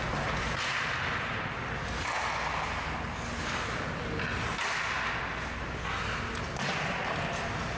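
Ice hockey play in an indoor rink: skates scraping the ice in several short bursts, with a sharp clack of stick or puck about seven seconds in.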